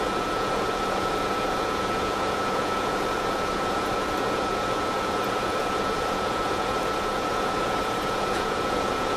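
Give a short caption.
Steady background hiss with a faint thin steady tone running through it; no other sound.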